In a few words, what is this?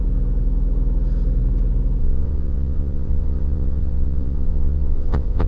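door actuator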